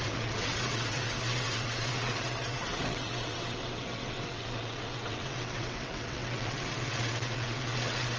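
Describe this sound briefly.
A machine motor running with a steady low hum and an even hiss.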